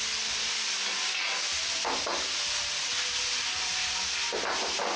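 Soy-based sauce sizzling in a hot wok, with fried chicken and eggplant pieces being stirred through it to coat them. Two short louder stirring strokes come about two seconds in and near the end.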